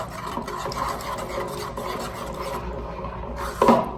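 Metal spoon scraping and stirring thick, hardening slime in a ceramic bowl, a steady rasping scrape as the activator is worked in. A brief louder knock near the end.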